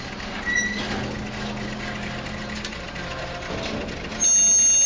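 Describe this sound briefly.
CFR Class 60 (LDE 060-DA) diesel-electric locomotive hauling a freight train slowly past, its Sulzer diesel engine running steadily, with a couple of brief high squeals.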